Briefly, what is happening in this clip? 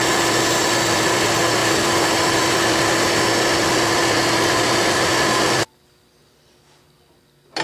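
Dumore toolpost grinder and a shop vacuum spark pickup running together while the grinding wheel dresses a lathe live center to a 60-degree point: a loud, steady whine with several held tones.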